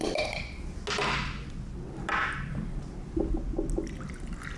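Small cups and water containers knocking and clinking on a tabletop as they are handled: a few sharp taps in the first couple of seconds, each with a short ring-out, then fainter ticks.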